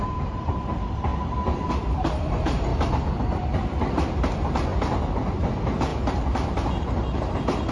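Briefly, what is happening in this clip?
New York City Subway 4 train going by on the Jerome Avenue Line, its wheels clattering over the rail joints.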